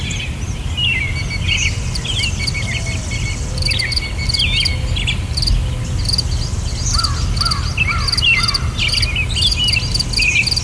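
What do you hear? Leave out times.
Nature ambience of small birds chirping in quick, falling notes over a steady low rumble.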